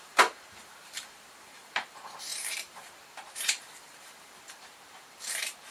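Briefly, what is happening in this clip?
Scissors snipping through fleece-lined fabric to trim a seam allowance: a handful of separate short cuts, each a brief crunch or a sharp click, with short pauses between.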